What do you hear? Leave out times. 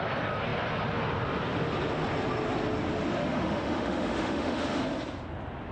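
Airbus A330 jet engines on final approach: a loud jet roar with a slowly falling tone as the airliner passes close overhead.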